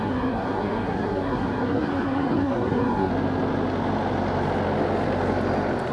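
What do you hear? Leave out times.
Hidromek backhoe loader's diesel engine running and revving as it works the front loader bucket.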